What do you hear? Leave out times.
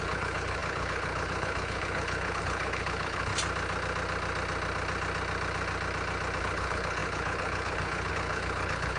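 Farm tractor's diesel engine idling steadily, with a few light sharp clicks.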